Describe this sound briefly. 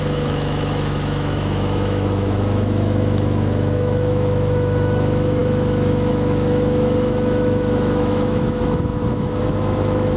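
Lawn and garden tractor engine running steadily while towing a loaded dump cart.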